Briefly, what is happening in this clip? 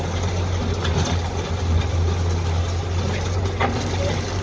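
Diesel engine of a backhoe loader running steadily with a low hum.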